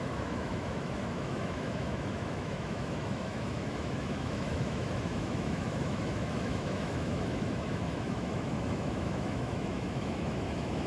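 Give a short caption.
Ocean surf washing onto a sandy beach: a steady rushing noise of waves.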